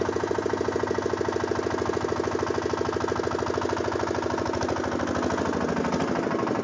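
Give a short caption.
Small rope-started engine of a homemade mini tractor running steadily under way, with an even, rapid chugging of firing pulses.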